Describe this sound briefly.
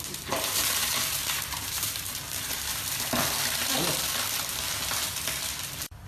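A whole carp laid into hot oil in a large wok, hot oil sizzling.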